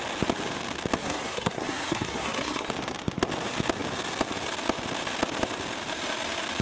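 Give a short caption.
Sky Thriller (Hercules 2) 107-shot firework cake firing.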